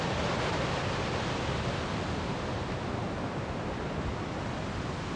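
Fast mountain river rushing: a loud, even noise of tumbling water with no distinct splashes.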